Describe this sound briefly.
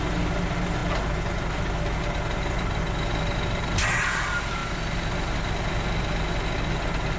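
Heavy diesel truck engine idling steadily, the Scania S500 tractor unit being uncoupled from its trailer.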